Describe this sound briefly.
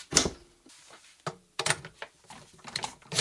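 Scattered clicks, knocks and brief scraping sounds of parts and tools being handled at a workbench, including the metal clamps of a bench drill stand.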